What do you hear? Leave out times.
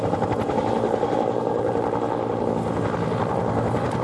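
Bell UH-1 helicopter in flight: its two-bladed main rotor beats rapidly over the steady run of its turbine engine, low and close as it comes into a hover.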